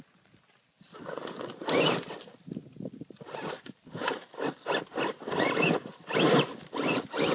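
Axial Wraith RC rock crawler clambering over rock and loose dirt: from about a second in, its tyres and chassis scrape and crunch in irregular bursts, over a thin, steady, high whine from the electric drive.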